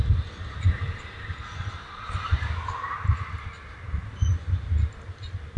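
Skateboard rolling on asphalt: wheel noise with irregular low thuds several times a second.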